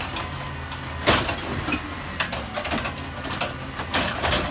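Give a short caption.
Natural-gas Peterbilt 320 automated side-loader garbage truck running, with air brakes hissing as it stops beside a cart.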